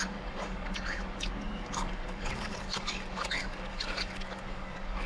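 Close-up crunchy chewing of crisp snack chips, a run of short irregular crackles, over a faint steady low hum.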